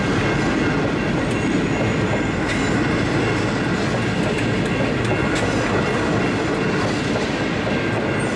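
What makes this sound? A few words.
train horn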